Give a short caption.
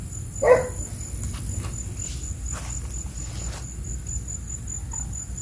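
Domestic hens clucking softly, a run of short repeated clucks in two spells.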